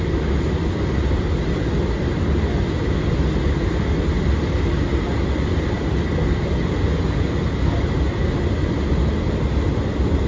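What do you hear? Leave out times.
A long escalator running: a steady low rumble with a faint, steady high whine above it.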